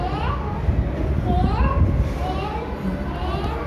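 Young children's high voices talking and calling out, their pitch rising and falling, with no single clear spoken phrase.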